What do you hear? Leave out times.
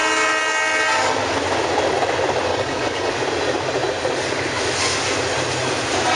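Norfolk Southern freight locomotive's multi-chime air horn sounding five blasts for a grade crossing.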